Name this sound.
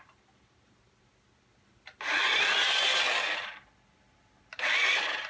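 toy motor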